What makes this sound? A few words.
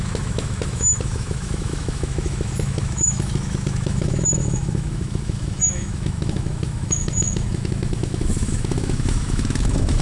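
motorcycle engine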